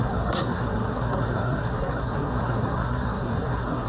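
A chef's knife clicks once against a plastic cutting board about half a second in, as garlic cloves are crushed under the flat of the blade. A few faint ticks follow as the loosened garlic skins are handled, over a steady background hum.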